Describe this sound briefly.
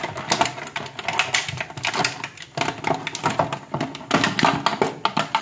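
Thin clear plastic packaging crinkling and crackling in a quick run of small clicks as a neckband earphone set is worked out of its moulded tray.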